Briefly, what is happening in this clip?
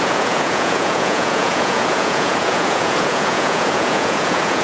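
Small waterfall pouring into a rocky mountain-stream pool: a steady, unbroken rush of water.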